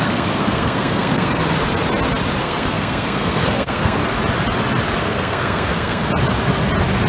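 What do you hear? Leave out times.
Sea surf washing in and breaking over rough shoreline rocks.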